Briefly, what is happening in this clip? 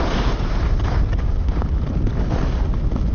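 Wind rushing over a GoPro's microphone at skiing speed, with skis hissing and scraping on groomed snow through a run of turns.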